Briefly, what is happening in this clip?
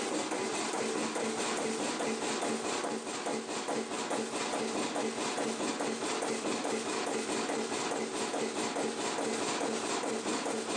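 Old Kromhout 2H3 marine diesel engine running steadily with a rapid mechanical knocking beat.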